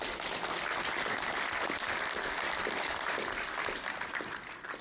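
Audience applauding, with many hands clapping at once, dying away near the end.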